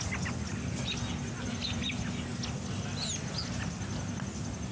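Birds chirping in short, scattered calls over a low steady rumble: outdoor ambience in the film soundtrack.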